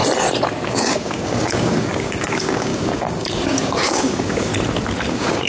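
A man chewing a mouthful of soft braised pig-head meat dipped in chili sauce, close to the microphone, with many quick mouth clicks throughout.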